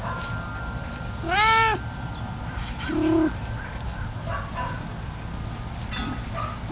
Soundscapes > Urban
Rural Afternoon with Cat and Wind Chimes -Ganghwa island, Korea
UID: KR-GANGHWA-20251120-1620-002 Recorded in Dojang-ri, Ganghwa Island, Korea. This rural afternoon soundscape features wind chimes ringing in front of a small bookshop, a postman passing by on a motorbike delivering letters, a curious cat approaching the recorder, distant dogs barking, birds singing, and the steady rhythm of a carpenter repairing a nearby house, with an airplane flying overhead. 강화도 도장리에서 기록한 시골 마을의 오후 소리풍경이다. 책방 앞에 걸린 풍경이 바람에 울리고, 우편배달부가 오토바이를 타고 편지를 배달하며 지나간다. 녹음기에 호기심을 보이는 고양이가 다가오고, 멀리서 들려오는 개 짖는 소리와 새들의 지저귐, 그리고 목수가 집을 고치며 만들어내는 규칙적인 리듬 위로 비행기가 하늘을 가로질러 지나간다.
village, dogs, ganghwa, cat, wind-chimes, carpenter, rural, field-recording, postman, korea, ambience, birds, motorbike, afternoon, airplane